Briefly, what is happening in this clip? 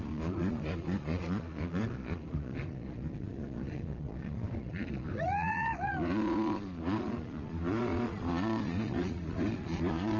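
Several motocross motorcycles revving, their engine notes rising and falling over one another.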